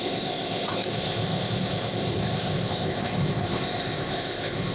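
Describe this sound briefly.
Tractor engine running steadily, driving a hay tedder through the field.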